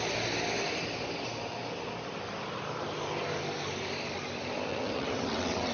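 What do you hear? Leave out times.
Heavy traffic passing close by.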